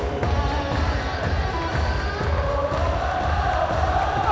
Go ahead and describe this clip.
New York Islanders Score Goal, December 2011
Ambiance as the New York Islanders scored a goal at Nassau Coliseum sometime in December 2011. Recorded with a Zoom H4N.
field-recording, goal, hockey, horn, sports